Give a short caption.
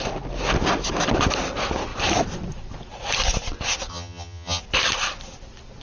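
Samsung WF9700N3W front-loading washing machine on its wool cycle, the drum turning slowly with wet blankets inside.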